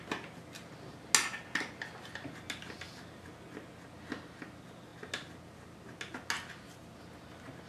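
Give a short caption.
Scattered small metallic clicks and taps of a screwdriver working screws and handling the sheet-metal chassis parts of a Lenovo ThinkCentre Edge 92Z all-in-one computer.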